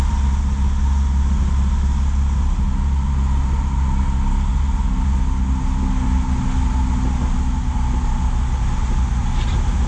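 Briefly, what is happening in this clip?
Truck engine running steadily while driving, its low note holding even throughout, with road noise.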